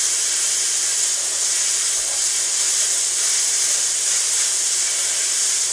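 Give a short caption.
Compressed-air blow gun hissing steadily while blowing on a fresh weld to cool it.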